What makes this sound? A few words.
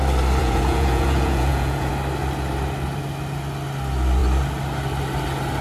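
bulldozer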